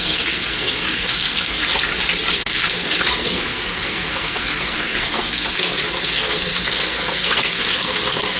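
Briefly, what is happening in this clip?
Water running steadily from a spring pull-down kitchen faucet into the sink as hands are rinsed under the stream, with small splashes.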